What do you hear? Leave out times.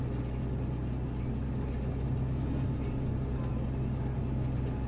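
Tractor engine running steadily under load while pulling a multi-furrow reversible plough through stubble.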